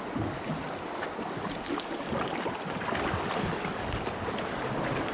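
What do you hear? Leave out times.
Sea waves washing against a rocky shore, a steady rushing wash with a few faint clicks.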